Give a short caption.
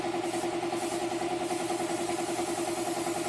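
Air compressor feeding a paint spray gun, running with a loud, steady hum. Over it, the spray gun's air hisses in short spells as the trigger is pulled and released.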